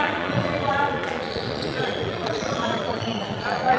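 Players' and spectators' voices chattering in a large gymnasium during basketball play, with short squeaks from sneakers on the hardwood court.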